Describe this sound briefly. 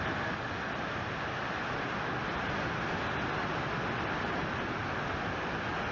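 Landslide of rock and debris pouring down a slope: a loud, steady rushing roar with no break.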